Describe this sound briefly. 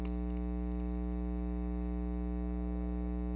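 Steady electrical mains hum with a stack of overtones, unchanging throughout, with a few faint clicks.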